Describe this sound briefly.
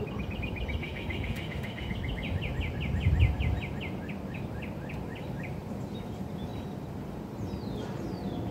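Outdoor ambient noise with a bird trilling.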